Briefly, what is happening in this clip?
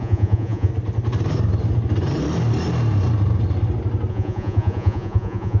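Suzuki Raider 150's single-cylinder four-stroke engine running at idle with a rapid, even pulse on its test run after a new timing chain, chain guide and cam timing.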